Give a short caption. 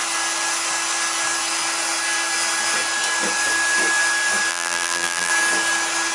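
Small electric dusting brush running with a steady whine, its bristles rubbing dust off a circuit board in short, irregular strokes.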